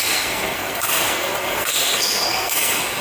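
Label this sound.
badminton racket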